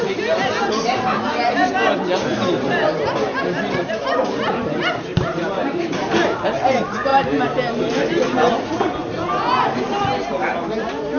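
Several people chatting at once close by, their voices overlapping without a break.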